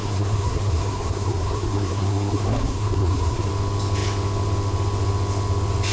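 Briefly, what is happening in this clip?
Abukuma Express AB900 series electric train standing still, its onboard electrical equipment giving a steady low hum with a few fixed higher tones.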